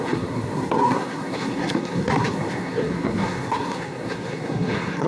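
Tennis rally on a clay court: about five crisp strokes of racket on ball roughly every second and a half, each with a short ping of the strings, with fainter ball bounces between them over a low crowd murmur.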